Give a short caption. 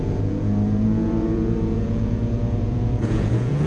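Car engines running steadily.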